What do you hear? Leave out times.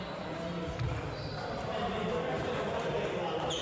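Table tennis ball clicking off bats and table in a large hall.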